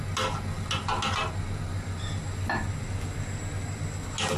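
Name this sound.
cooking pot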